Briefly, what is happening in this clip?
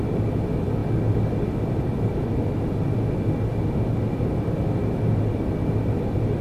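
Steady background room tone: a low hum with faint hiss, unchanging throughout.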